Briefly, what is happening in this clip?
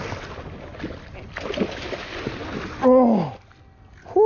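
Muffled splashing and thrashing of a hooked musky fighting at the water's surface.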